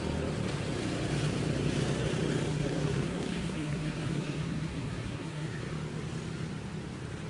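Low engine drone, swelling about one and a half seconds in and slowly fading.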